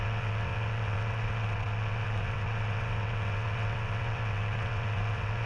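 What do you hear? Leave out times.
Motorcycle engine running at a steady cruising speed: a loud, constant low hum whose pitch doesn't change, picked up by a camera mounted on the bike.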